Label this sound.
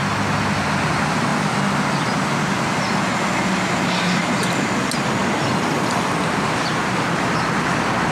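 traffic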